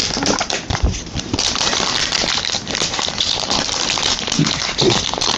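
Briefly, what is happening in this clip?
Foil wrapper of a Pokémon booster pack crinkling and tearing as it is ripped open, a pack that opens roughly.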